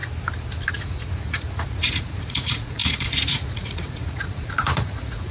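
Cat eating from a shallow dish: faint, irregular crunching clicks, with a cluster in the middle and the loudest pair near the end.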